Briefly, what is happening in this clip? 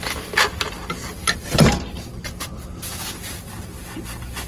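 Pliers and hands working a brass Y-strainer and ball valve on a heat pump's water line: scattered metal clicks, scrapes and rattles.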